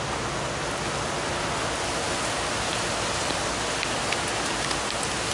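Steady outdoor background hiss with a few faint short ticks in the second half.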